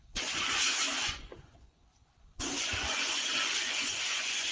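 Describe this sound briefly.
Sandblast cabinet gun blasting rust off a pressed-steel toy airplane part.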